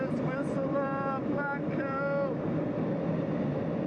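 Steady travel rumble from a moving vehicle. Over it, a high-pitched voice calls or laughs several times in the first two and a half seconds and then stops.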